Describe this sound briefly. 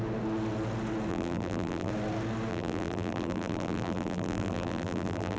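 Dixie Chopper zero-turn riding mower's engine running while mowing: a loud, steady drone with a slight waver in pitch.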